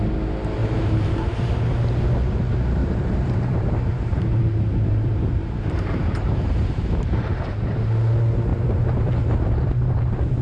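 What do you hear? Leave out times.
Jet boat engine running hard under way, its steady drone over rushing water and wind on the microphone.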